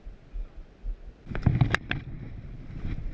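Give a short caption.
Wind rumble on the microphone.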